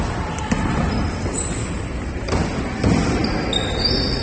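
A basketball bouncing on an indoor court in play: a few scattered thuds, the loudest about three seconds in, with several short high squeaks in between.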